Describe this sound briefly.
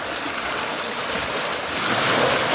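Small Gulf of Mexico waves washing up the sand and swirling around rocks at the water's edge: a steady wash of surf that swells louder each time a wave comes in.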